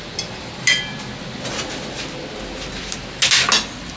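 Metal kitchen tongs clinking while picking up pieces of grilled meat: one sharp ringing clink about a second in, then a quick run of three or four clacks near the end, the loudest.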